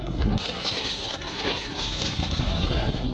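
A surfer's arms paddling a surfboard through the ocean, with water splashing and rushing over and past the board. The splashing grows louder about half a second in and eases near the end.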